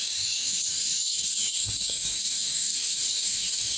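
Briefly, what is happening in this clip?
T-Rex 450 RC helicopter tail rotor and its drive spinning at high speed with a high-pitched whine.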